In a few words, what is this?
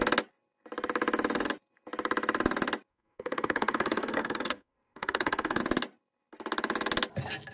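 hammer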